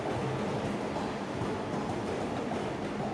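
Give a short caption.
Electric-locomotive-hauled passenger train pulling in alongside the platform.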